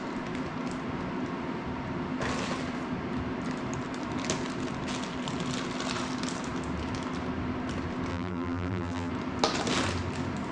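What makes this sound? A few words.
plastic bag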